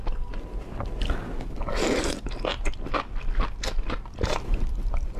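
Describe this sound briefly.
Close-miked eating: chewing fatty beef, enoki mushrooms and noodles in spicy broth, with many wet mouth clicks and a few louder slurps.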